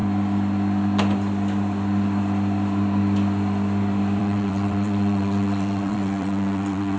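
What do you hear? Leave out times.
Arçelik 5083 front-loading washing machine tumbling a wet, sudsy load in the wash phase: a steady motor hum under the noise of the turning drum.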